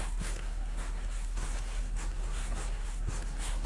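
Footsteps on a dirt path scattered with dry leaves, a soft crunch about every half-second, over a steady low rumble.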